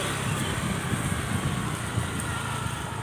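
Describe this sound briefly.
Motor scooter running steadily on the move, its low engine hum under rushing wind noise on the microphone.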